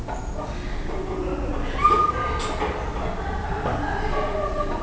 Kochanowskiego, Poznań - gas meter
regular whine and tapping of a gas meter on a staircase of an old apartment building. muffled conversations from behind the door. bit of traffic from the front of the building. (roland r-07)